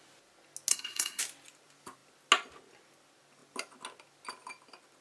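Irregular small clicks and taps as a cable-tied bundle of three electrolytic capacitors is handled and fitted into an old aluminium multi-capacitor can. The sharpest click comes about two seconds in, and the sound cuts off suddenly near the end.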